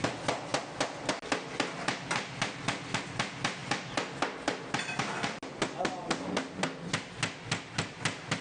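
Heavy knife chopping meat on a wooden board: steady, even strokes about four a second, as when kebab mince is chopped by hand.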